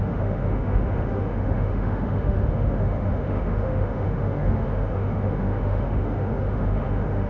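Steady low background rumble and hum with a faint noise haze, unchanging throughout.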